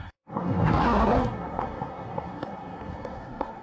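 Horse's hooves clip-clopping at a walk on tarmac, faint and regular, after a loud rushing noise about a second in.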